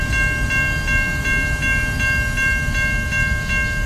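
Railroad crossing bell ringing in a quick, even beat of about three strokes a second, with a low rumble underneath. It sounds while the crossing gates lift.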